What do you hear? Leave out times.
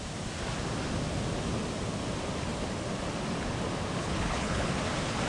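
Heavy ocean surf breaking and washing around the shallows at the water's edge, a continuous rushing noise.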